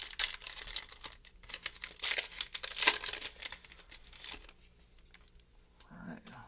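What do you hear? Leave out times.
Foil wrapper of a Panini Flux basketball card pack crinkling and tearing as it is pulled open by hand.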